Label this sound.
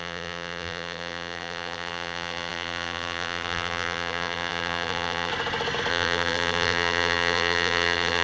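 motorcycle engine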